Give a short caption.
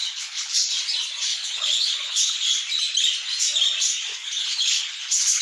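Budgerigars chirping and squawking nonstop, many short high-pitched calls overlapping into a dense chatter.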